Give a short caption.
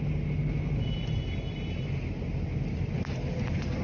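Steady low rumble of a car driving, heard from inside the cabin.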